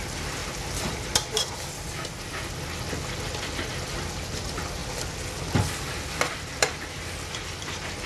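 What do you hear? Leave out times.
A metal ladle stirring ginataang laing in an aluminium pot: scattered sharp clinks and scrapes of the ladle against the pot over the steady sound of the coconut-milk sauce simmering.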